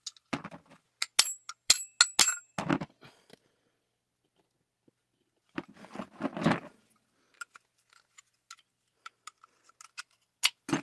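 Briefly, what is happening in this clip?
Metal parts of a butane stove burner being handled: irregular clinks, scrapes and knocks with quiet gaps between.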